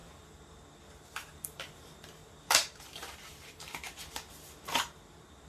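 A small paperboard product box being opened and handled, with its sponge taken out: scattered clicks and rustles of card and wrapping, the loudest a sharp snap about two and a half seconds in and another near the end.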